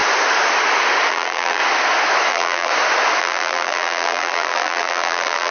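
Mountain creek rushing over rocks in small rapids: a steady rush of water.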